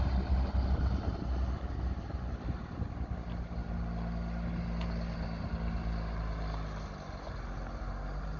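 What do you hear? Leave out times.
School bus diesel engine running.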